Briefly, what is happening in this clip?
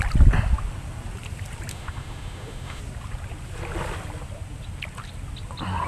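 River water sloshing and splashing as a person wades chest-deep through it, with a low rumble underneath and a few louder splashes.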